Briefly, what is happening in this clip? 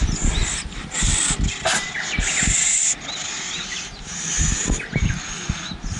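Cat hissing over and over in short bursts.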